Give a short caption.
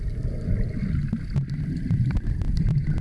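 Water moving around a camera held underwater by a swimmer.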